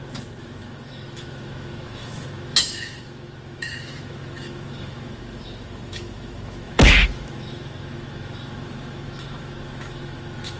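Metal fork and spoon clinking against a ceramic plate now and then during fast eating, over a steady low hum. One much louder knock comes about six and a half seconds in.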